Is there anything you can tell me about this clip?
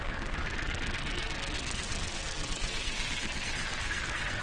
This happened by accident: Some stuck notes in a Vitalum patch with alots delay and white & perlin noise LFOs.